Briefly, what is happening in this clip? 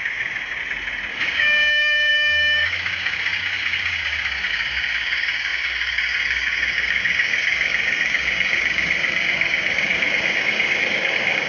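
Recorded diesel engine sound from the sound chip of a gauge 1 Märklin Köf model shunting locomotive, running steadily through the model's small 8-ohm speaker.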